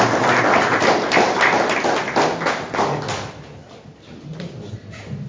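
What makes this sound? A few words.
applause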